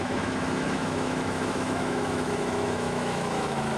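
Chevrolet pickup's engine running at high, steady revs as it pulls a weight-transfer sled in a four-wheel-drive truck pull, its pitch holding fairly even.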